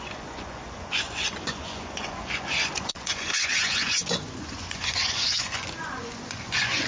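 Grilled meat pieces pushed off with a knife and dropped into an enamel pot: scattered knocks and clinks of metal and meat against the enamel.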